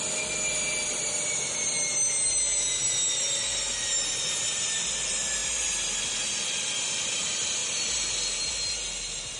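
Jet aircraft engine running: a steady roar with high whining tones that slowly fall in pitch.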